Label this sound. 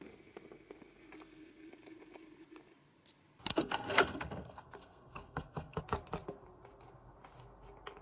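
clothing rustle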